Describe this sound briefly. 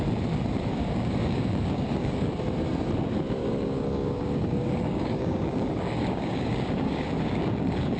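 Ducati 848 Evo's L-twin engine running at speed on track, buried in a steady, loud rush of wind over the onboard camera.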